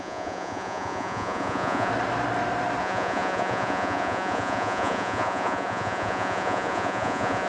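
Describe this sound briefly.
A Cincinnati No. 5 vertical milling machine's 25 HP main motor and spindle drive switched on.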